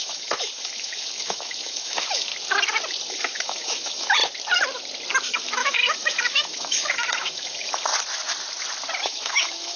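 Scattered sharp knocks and scuffs, the loudest about half a second in and again near the middle, among runs of short, repeated animal calls.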